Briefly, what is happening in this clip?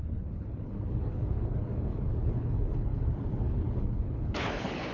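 Car driving at speed, a dense low rumble of road and wind noise buffeting the microphone.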